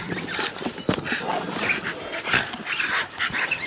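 Terriers scrabbling through loose hay after rats: busy rustling and scuffling, with short dog sounds.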